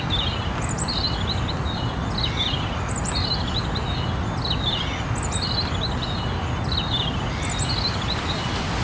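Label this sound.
bird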